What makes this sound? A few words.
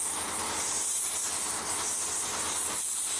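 cutting torch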